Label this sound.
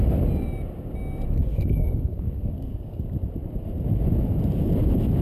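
wind noise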